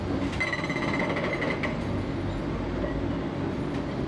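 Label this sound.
hydraulic breaker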